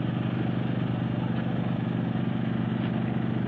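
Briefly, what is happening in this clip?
An engine running steadily at idle, an even low hum that does not change.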